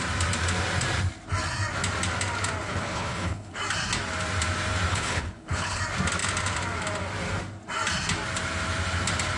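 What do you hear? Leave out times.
Lavibot 2 automatic cat litter box running its self-cleaning cycle: the motor drives the perforated sifting grate through the litter.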